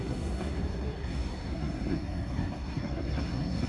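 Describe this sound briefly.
Open box freight wagons rolling past on a curve: a steady rumble of wheels on rail.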